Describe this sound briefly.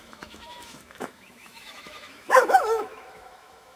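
A flock of goats bleating: a few loud single calls first.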